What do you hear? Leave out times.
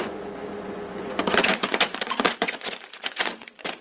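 Plastic casing of an HP OfficeJet Pro 8500A Plus inkjet printer cracking and splintering as a digger bucket presses down and crushes it. First the digger's engine runs steadily with a few cracks.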